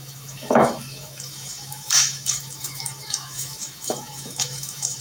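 A metal spoon knocking and scraping against glass three times as a creamy vegetable mixture is spooned from a glass bowl and spread in a glass baking dish, the loudest knock about half a second in, over a faint steady hum.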